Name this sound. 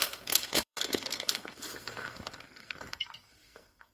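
plastic bag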